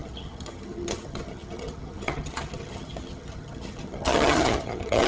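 Domestic electric sewing machine sewing a straight stitch in two short runs, starting about three and a half seconds in, after a few faint clicks as the foam bra cup is set under the presser foot.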